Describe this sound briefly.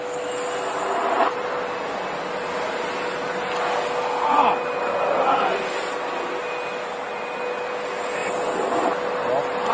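Steady mechanical hum with a constant mid-pitched tone, over which come scattered clicks and knocks of metal parts and a hand tool as a sewing head is fastened onto its mounting bracket.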